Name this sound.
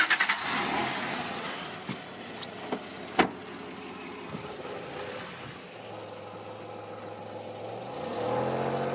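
4WD vehicle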